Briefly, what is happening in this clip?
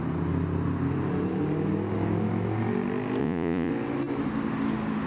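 Small DIY quadcopter's four electric motors and propellers running, a multi-toned whine that rises and falls in pitch as the throttle changes.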